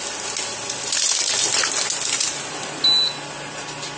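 An egg frying in hot oil in a stainless honeycomb wok, sizzling with scattered pops and crackles. The sizzle swells about a second in and dies down to a faint hiss near the end.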